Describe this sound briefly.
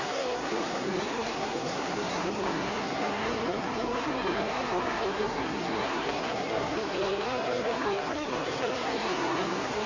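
A field of winged 360 sprint cars racing on a dirt oval: many V8 engines running hard together in a steady, blended drone, its pitch wavering up and down as the cars go around the track.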